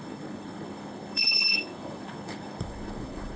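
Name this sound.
camera beep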